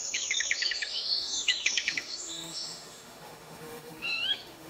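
Small birds chirping quietly: two quick runs of rapid high chirps in the first two seconds, then a few short warbling notes near the end.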